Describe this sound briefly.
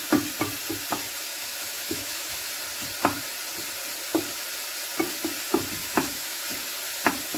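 Diced gammon and onion sizzling steadily in a hot frying pan as the gammon browns.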